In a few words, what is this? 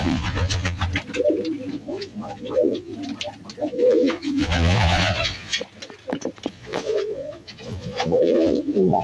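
pigeon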